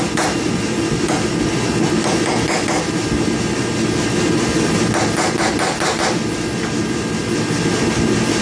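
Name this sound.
electric drill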